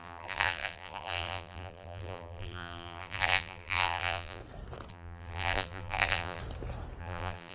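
Crisp puri shells of dahi golgappa (doi fuchka) being bitten and chewed: a string of loud crunches with quieter chewing between them.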